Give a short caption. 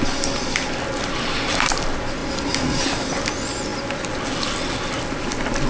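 Walmart deli fried chicken being pulled apart by hand: crisp breading crackling and meat tearing, with scattered sharp crackles.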